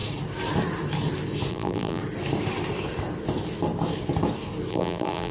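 A hand working flour, spice powder and a little water into a thick batter in a steel bowl: soft squishing and rubbing, with irregular light clicks where the fingers knock against the metal.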